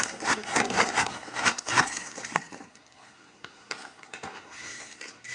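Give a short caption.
Triangular Mad Angles chips pouring out of the packet onto a plate: a dense run of crisp clattering and crackling.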